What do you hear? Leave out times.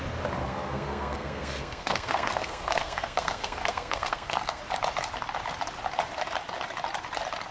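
Many horses' hooves clip-clopping in a dense, rapid clatter from a horse-drawn state carriage and its mounted escort.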